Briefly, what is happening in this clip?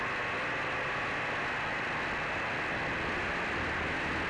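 A quadcopter's four DT750 brushless motors spinning 11x4.7 propellers, heard close up from a camera mounted on the craft: a loud, steady whir whose pitch wavers slightly up and down.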